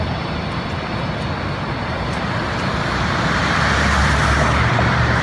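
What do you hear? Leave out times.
New Flyer D60LF articulated diesel bus approaching and pulling up to the curb, its engine a steady low drone that grows louder.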